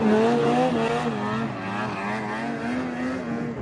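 Snowmobile engine running under throttle through deep powder, its pitch rising and falling as the rider works the slope, growing somewhat fainter toward the end.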